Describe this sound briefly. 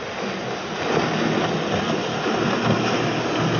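Motorboat engines running at speed through choppy inlet water, mixed with breaking waves.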